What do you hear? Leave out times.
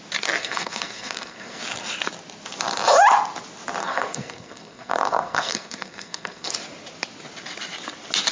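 Origami paper being folded and creased by hand for squash folds: irregular rustles and crinkles of the paper.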